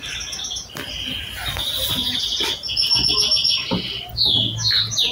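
A small bird chirping: runs of quick, repeated high notes, growing louder toward the end with a series of short falling chirps.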